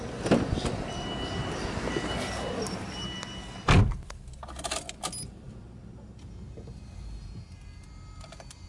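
Subaru Impreza WRX STi driver's door being opened and then shut with one loud thud a little under four seconds in, followed by quieter cabin sounds with scattered small clicks and rattles. The engine is not running.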